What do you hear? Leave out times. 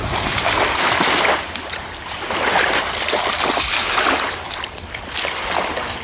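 Water splashing and sloshing as a dog swims and wades through shallow water, in uneven surges.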